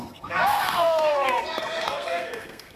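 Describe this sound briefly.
Players shouting to each other across an outdoor football pitch.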